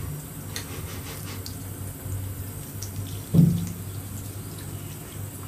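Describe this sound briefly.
Thin stream from a bathroom tap trickling and splashing onto a wet cat in a sink.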